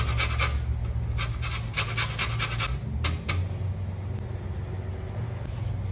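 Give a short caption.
Lemon being grated on a metal box grater.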